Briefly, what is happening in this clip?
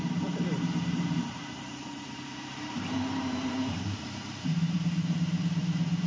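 MR-1 CNC gantry mill slotting aluminum with an eighth-inch two-flute end mill at 8,000 RPM under mist coolant.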